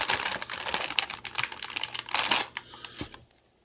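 Plastic Halloween lantern handled close to the microphone: a dense run of small clicks and crackles from its plastic frame and clear panels, stopping about three and a half seconds in.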